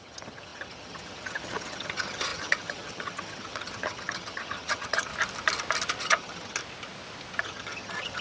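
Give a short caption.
A wooden stirrer clicking and scraping against the inside of a metal camping mug as a drink is stirred: a run of small, quick ticks.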